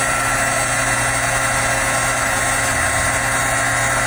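Heat embossing gun running steadily, its fan motor giving an even rush of air with a constant hum, while it melts embossing powder on a stamped card.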